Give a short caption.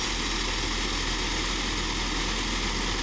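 Fairchild J44 turbojet running on a test stand: a loud, steady rushing roar.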